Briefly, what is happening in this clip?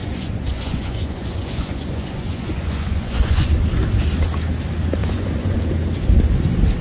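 Low wind rumble on the microphone, with faint rustling and footfalls in grass and dry fallen leaves.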